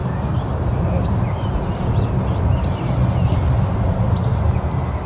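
A horse walking on a soft arena surface, its hoofbeats muffled, under a steady low rumble, with small birds chirping in the background.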